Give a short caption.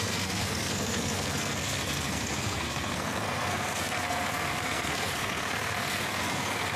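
Belarus MTZ-80 tractor's four-cylinder diesel engine running steadily under load while driving a DRK 165 flail mulcher through dry corn stalks.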